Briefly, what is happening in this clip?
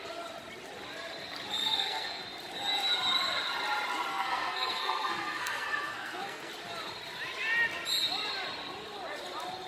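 Many overlapping voices of spectators and coaches talking and calling out in a large, echoing hall, with short high-pitched squeaks a few times.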